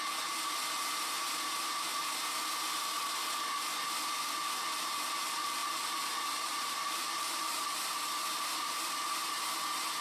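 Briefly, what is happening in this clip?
Hand-held hair dryer running steadily, a constant rush of air with a steady whine over it, blowing on freshly sprayed paint to dry it.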